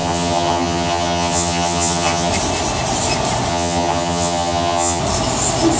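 Steady hum and hiss of room noise, with faint, irregular scratching of charcoal being drawn and rubbed on drawing paper.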